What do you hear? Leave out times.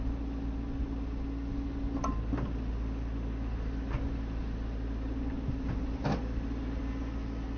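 Caterpillar backhoe loader's diesel engine running steadily while the backhoe arm digs, its pitch dipping and rising a little as the load changes, with several sharp clanks.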